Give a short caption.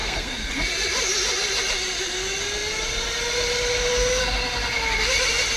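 OTL Storm electric go-kart's motor whining under power, its pitch rising and falling over and over as the kart speeds up and slows, over a steady low rumble.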